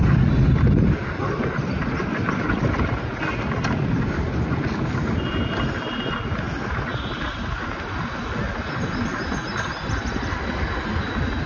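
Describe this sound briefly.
Steady rushing noise of a bicycle ride along a city street: wind on the microphone and tyres on the road.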